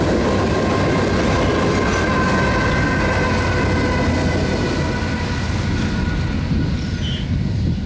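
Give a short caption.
Freight train cars rolling past, wheels clicking over the rail joints in a steady clickety-clack.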